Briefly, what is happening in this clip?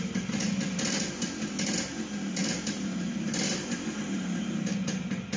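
Rajdoot two-stroke motorcycle engine firing up suddenly and running with a rattly exhaust note, its revs rising to around 3,000 rpm and dropping back to a fast idle.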